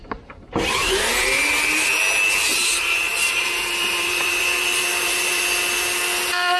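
A small high-speed rotary tool with a cutting disc switches on about half a second in and spins up with a rising whine, then runs at a steady high pitch. Near the end it grows louder as the disc cuts into a plastic trim panel.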